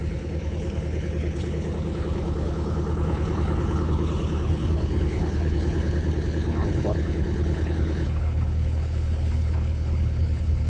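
A heavy engine running steadily at low speed, a continuous low hum. Its higher part drops away about two-thirds of the way through.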